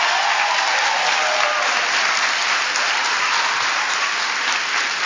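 Congregation applauding: steady, dense clapping from a large crowd in a church hall, with faint voices calling out over it, easing slightly near the end.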